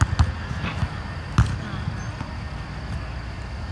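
A volleyball being struck by hands: a few light knocks, then one sharp slap about one and a half seconds in.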